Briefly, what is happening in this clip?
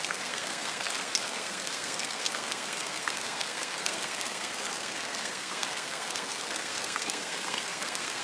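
Steady rain falling on forest leaves: an even hiss thick with many small drop ticks, with no let-up.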